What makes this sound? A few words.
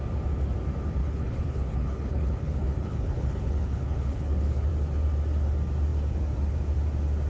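airplane cabin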